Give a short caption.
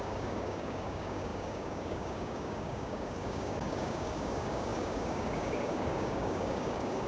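Steady outdoor rushing noise of wind and sea surf along the coast, with a low steady hum underneath.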